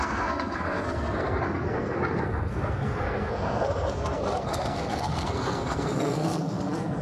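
A Black Eagles KAI T-50B jet with a single GE F404 turbofan is flying past overhead: a loud, steady jet roar whose pitch sweeps up and down as it passes.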